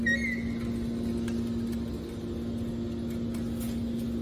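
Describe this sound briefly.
Hydraulic scrap metal baler running with a steady low hum as its ejection cylinder pushes a compressed bale out of the press chamber.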